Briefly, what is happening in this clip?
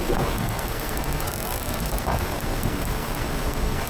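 Spinning reel being wound in against a hooked pike: faint, irregular ticking over a steady hiss.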